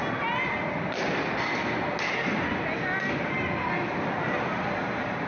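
Indoor batting-cage hubbub: a steady din with faint distant voices, broken by a few sharp knocks about one, two and three seconds in.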